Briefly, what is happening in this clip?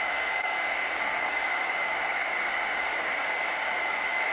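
Close To My Heart embossing heat tool running steadily, its fan blowing hot air with a steady high-pitched whine over the rush, as it melts gold embossing powder on the lettering.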